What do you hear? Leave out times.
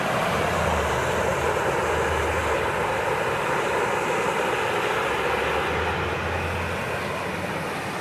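Mountain stream rushing over rocks in white-water rapids.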